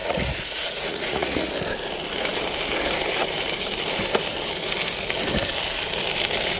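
Cyclocross bike rolling fast over a gravel and dirt track: a steady rush of tyre and wind noise, with scattered clicks and knocks as the tyres hit stones and bumps.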